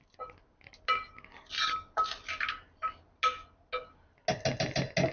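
Metal spoon scraping and clinking against a stainless steel pan, emptying roasted dal and coconut into a steel mixer jar. About four and a half seconds in it turns to a quick, even run of ringing taps on the steel, about six a second, knocking the last bits off the spoon and pan.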